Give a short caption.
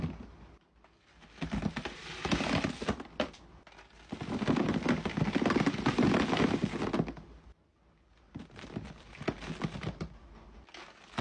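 Loose candies poured into a clear plastic bin in about eight separate batches, each pour a clattering rattle of pieces landing on the plastic and on the candy already there, with short pauses between pours.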